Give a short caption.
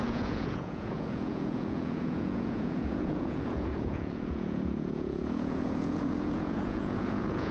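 Motocross bike engine heard from on board while riding, revving up and backing off again and again as the rider accelerates and slows, with wind rushing over the microphone.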